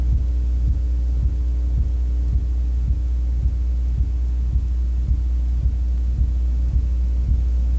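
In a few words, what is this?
hum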